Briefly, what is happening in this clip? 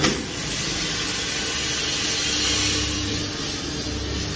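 Green coffee beans pouring from the hopper into a drum coffee roaster preheated to 180 °C (charging the roast): a steady rushing noise over the roaster's steady motor hum.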